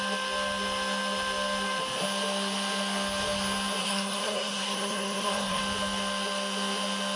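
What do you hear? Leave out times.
Spindle of a homemade CNC router running at a steady speed while a 3 mm end mill cuts a 1 mm-deep slot in wood at a slow feed: a steady whine over a low hum.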